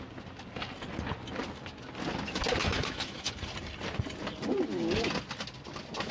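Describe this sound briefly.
Domestic crested pigeons cooing in a loft, low wavering calls repeating throughout.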